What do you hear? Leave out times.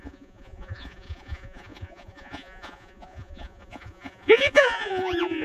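A toddler's voice.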